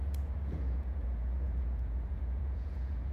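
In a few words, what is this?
motor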